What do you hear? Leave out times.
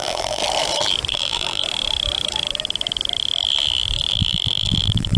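A high-pitched, fast-pulsed trill from a calling animal at the pond.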